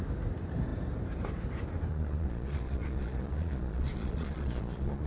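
Kitchen knife cutting through raw pig tongue on a wooden cutting board: a soft scraping with a few faint knocks.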